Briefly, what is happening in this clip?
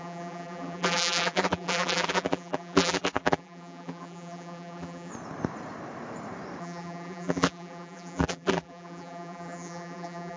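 Steady wash of flowing water, broken by sharp clicks and short crackling bursts of rapid clicks, with faint high chirps over the top.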